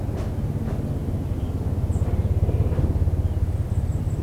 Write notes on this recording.
Comptage des hélicos entre 08h42 et 10h22 sur ce fichier son, soit 1h40 durée: 4 ULM + 1 autogire + 18 hélico tripale + 2 hélicos bipale, soit 23 survols d'aéronef. Parmi les hélicos tripales, 3 de type EC130B4 (similaire H130) et les autres sont des AS350 probablement "B3" Type "Écureuil": les nuisances aériennes se sont intensifié bouffant désormais la seconde partie de la matinée, bien au delà de 9h30 du matin. En janvier février 2020 ça semble un mauvais souvenir, mais c'est par ce qu'il pleut souvent ou que les chinois ont "le rhûme", on n'a pu que constater une dégradation qui a atteint le sommet en novembre 2019, même si les survols font moins de bruit (un peu de précautions tout de même), c'est l'invasion temporelle (ça n'en finit plus) le problème: on n'entend plus la nature, et le carillon est arrêté depuis 2014)... Moins